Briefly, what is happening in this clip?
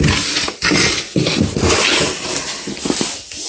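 Cardboard box knocking and scraping on a wooden floor as a cat moves about inside it.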